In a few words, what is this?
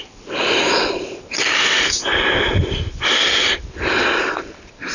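breathing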